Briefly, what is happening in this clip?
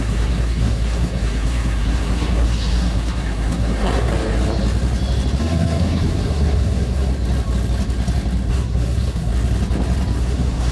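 Mopar car's engine rumbling steadily at low cruising speed, heard from inside the cabin with road and wind noise.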